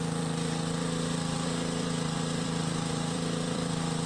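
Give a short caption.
5 hp single-cylinder gasoline engine of a portable water pump, pull-started and running on its own. It now turns freely after a seized connecting rod was repaired.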